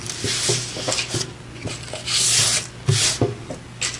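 Paper craft pieces being handled on a tabletop: a soft click, a short rustle of paper about two seconds in, and a few light taps.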